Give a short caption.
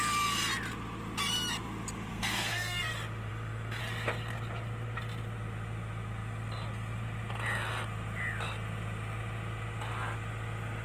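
JCB backhoe loader's diesel engine running steadily as the backhoe bucket digs soil.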